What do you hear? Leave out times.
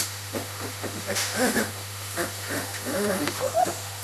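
Greater Swiss Mountain Dog puppies whining and squeaking in short, rising-and-falling cries while they lick and mouth one another's faces, with small clicks and rustles, over a steady low hum.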